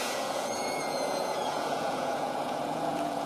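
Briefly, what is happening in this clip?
Fendt 936 Vario tractor's six-cylinder diesel engine running steadily under load while pulling an eight-furrow reversible plough.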